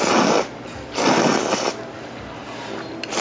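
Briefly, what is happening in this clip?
A person slurping ramen noodles soaked in spicy broth from a small bowl.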